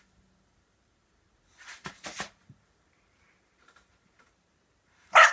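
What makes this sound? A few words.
dog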